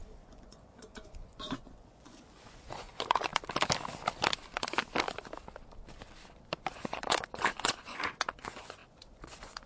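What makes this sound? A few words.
food pouch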